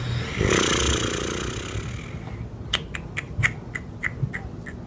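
A long breathy sigh, then a run of soft, irregular clicks, about ten over the last two seconds, from a man handling his paper notes or smacking his lips.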